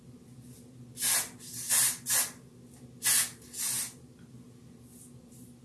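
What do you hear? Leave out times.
Short spritzes from an aerosol can of Got2b Glued hair spray sprayed along the hairline: about ten brief hissing bursts at irregular intervals, some in quick pairs.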